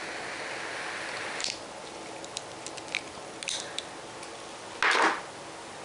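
A few sharp clicks and small taps, then a short rustling burst a little past four and a half seconds in, over a steady faint hiss.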